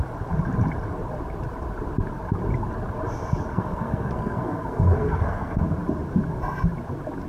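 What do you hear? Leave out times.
Muffled underwater sound of a camera in its housing.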